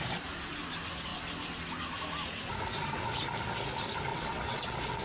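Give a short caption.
Outdoor background ambience: a steady low rumble.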